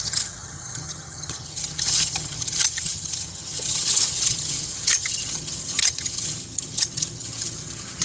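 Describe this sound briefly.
Pruning shears snipping through dry twigs and grass stems.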